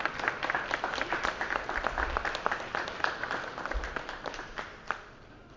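Audience applauding at the end of a vaulting routine. The clapping dies away about four and a half seconds in.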